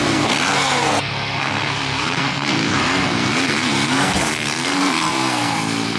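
Off-road vehicle engines: one revs up and down again and again, while another runs underneath at a steady pitch.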